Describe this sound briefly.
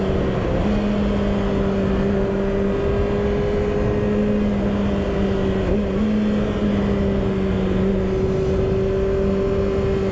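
Kawasaki ZX-6R inline-four sport-bike engine under way, with steady wind rush. The engine note climbs and steps down sharply a few times at gear changes.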